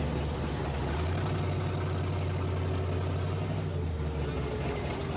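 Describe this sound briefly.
Large engine of a custom show truck heard from inside its open cab.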